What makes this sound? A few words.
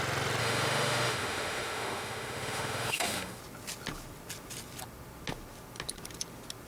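motorbike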